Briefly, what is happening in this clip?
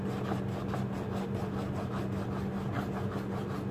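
Blue colored pencil shading on paper, a steady scratchy rubbing of quick back-and-forth strokes, over a constant low hum.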